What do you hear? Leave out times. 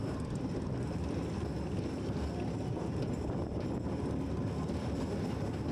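Schwarzkopf Super Railway monorail roller coaster car rumbling and rattling along its steel track at speed, heard from on board. The noise is loud and steady throughout.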